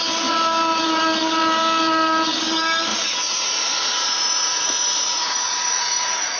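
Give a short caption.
Fein Multimaster oscillating multi-tool with a segment saw blade raking grout out of the joints between wall tiles: a steady buzzing whine over a gritty hiss.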